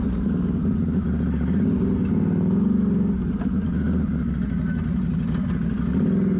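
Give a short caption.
Can-Am Renegade XMR ATV's V-twin engine running under way on a gravel trail, its pitch rising and falling several times as the throttle is opened and eased off.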